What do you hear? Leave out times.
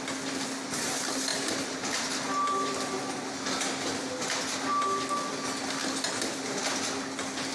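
Production-line machinery running, with a steady hum and frequent irregular clicks and knocks.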